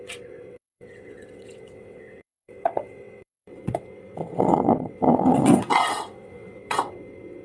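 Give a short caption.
Steel kitchen vessels and utensils clinking and knocking now and then as soaked chana dal is handled, over a steady low background hum.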